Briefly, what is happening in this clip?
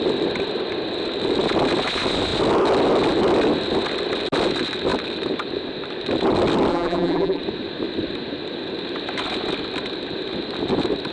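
Hurricane-force wind buffeting a trail camera's microphone, mixed with heavy rain.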